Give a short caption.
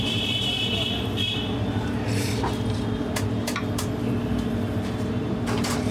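Steady low hum of idling engines in road traffic.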